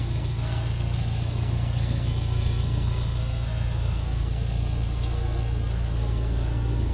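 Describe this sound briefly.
Subaru Impreza WRX STI's EJ207 turbocharged flat-four idling steadily through a Genome aftermarket muffler, a deep low exhaust note.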